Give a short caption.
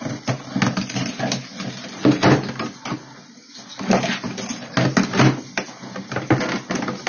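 Cat chewing and tearing at the edge of a cardboard gift box: an irregular run of crunches and sharp crackling snaps of cardboard.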